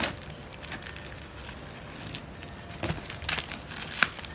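Plastic-wrapped cardboard parcel packaging being cut and prised open with a knife: plastic crinkling and cardboard crackling. A sharp crackle comes just after the start, and a run of them comes about three to four seconds in.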